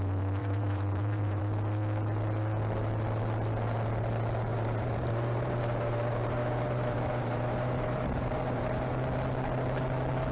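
A 1959 Daimler Ferret armoured scout car's Rolls-Royce B60 straight-six petrol engine running loud and steady on the move, its note slowly rising as it pulls along.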